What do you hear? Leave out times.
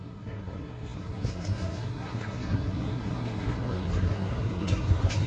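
A steady hum of several tones over a low rumble, with scattered knocks and clicks.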